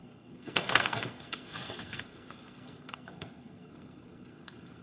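Takeout packaging being handled: a plastic dressing packet and paper takeout bag crinkling and rustling. There is one loud rustle about a second in, then scattered light crackles and clicks.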